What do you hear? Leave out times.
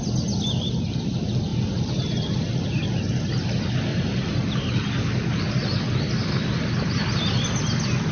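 Small birds chirping: many short, high, falling chirps scattered throughout, over a steady low hum.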